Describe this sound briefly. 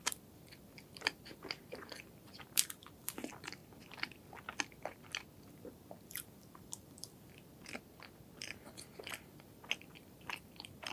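Close-miked eating sounds: a star-shaped chocolate-and-strawberry dessert being bitten and chewed, with frequent short, crisp clicks and mouth sounds at an irregular pace.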